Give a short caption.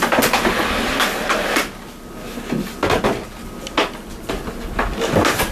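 Cardboard box flaps and a clear plastic package being handled and pulled out of the box.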